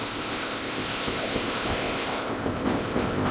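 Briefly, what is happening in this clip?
Motor-driven wire brush wheel running steadily with a rough, rushing scrape as a ballet shoe on its last is pressed against it, with a few brief harder contacts.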